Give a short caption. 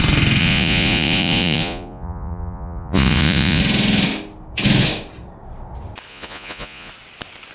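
Pneumatic rivet gun hammering solid aluminium rivets into an aircraft wing rib, setting the stiffeners. It goes in three bursts of rapid blows.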